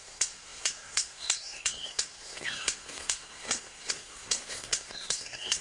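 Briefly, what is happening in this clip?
Male superb bird-of-paradise giving his courtship display call.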